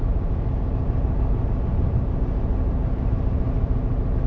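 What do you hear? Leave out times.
Dhoni's engine running steadily at cruising speed, an even droning hum over a dense low rumble.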